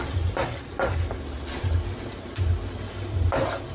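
Wooden spoon stirring shrimp, chicken and onions in a frying pan, knocking sharply against the pan about six times, over a faint sizzle of the butter they are cooking in.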